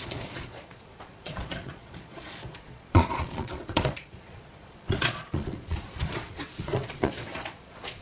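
Cardboard shipping box being opened by hand: the taped top pulled and torn and the flaps folded open, with irregular rustles, scrapes and sharp knocks of cardboard. The loudest knocks come about three and five seconds in.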